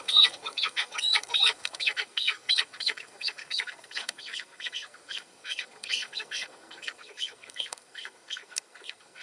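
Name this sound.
chukar partridge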